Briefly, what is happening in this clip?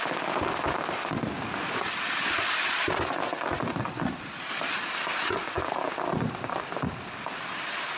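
Aerial fireworks display: a dense, unbroken barrage of shell bursts, sharp bangs and rapid crackling pops.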